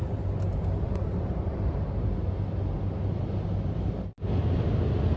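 Steady road and engine noise inside a car's cabin at highway speed, with a low hum. It cuts out for an instant about four seconds in, then carries on.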